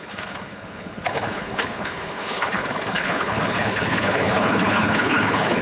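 Drum wood chipper running under load as wood is fed in: a steady machine drone with frequent sharp cracks of wood being chipped. It gets suddenly louder about a second in, then keeps building.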